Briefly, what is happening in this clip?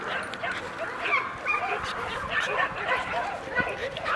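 A young dog whining and yipping in a continuous run of short, high calls, excited during rough play.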